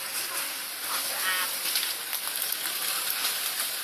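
Leaves and twigs of a java plum tree rustling and crackling as a long bamboo pole is jabbed up into the branches to knock down fruit. The sound is a run of sharp clicks from about halfway in, over a steady hiss.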